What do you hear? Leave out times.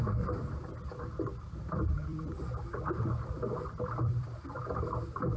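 Boat engine running steadily, with irregular knocks and clatter over it.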